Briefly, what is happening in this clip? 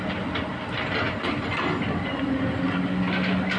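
Kobelco long-reach hydraulic excavator working: its diesel engine drones steadily, swelling and easing with the hydraulic load, while the bucket digs, swings and dumps soil.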